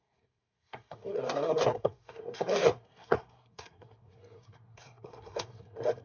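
An 80 W soldering iron being handled and fitted into its metal bench stand: a couple of seconds of scraping and rubbing, starting about half a second in, then scattered clicks and knocks as it settles.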